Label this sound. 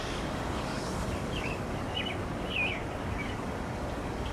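birds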